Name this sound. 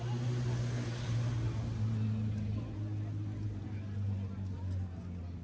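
engine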